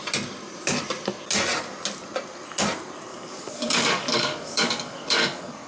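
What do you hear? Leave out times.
Pasta spoon stirring pasta in a cooking pot, knocking against the pot about a dozen times at uneven intervals.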